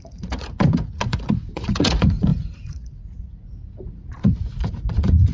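Irregular clicking, rattling and knocks from a spinning rod and reel being worked against a hooked fish, with a low rumble building near the end.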